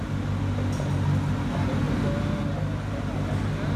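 Peugeot 106 N2 rally car's engine idling steadily.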